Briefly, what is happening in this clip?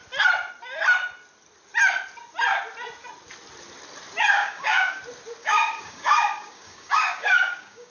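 A dog barking over and over in runs of two to six short barks.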